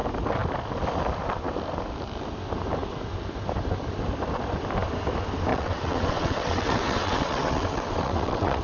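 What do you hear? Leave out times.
Wind rushing and buffeting over the microphone of a moving motorcycle, over a steady rumble of the bike and road.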